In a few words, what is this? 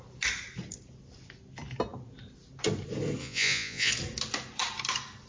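running water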